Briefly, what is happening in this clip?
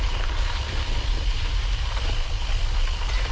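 Wind rumbling on the microphone over a steady crackling hiss with scattered small clicks, as of movement along a trail.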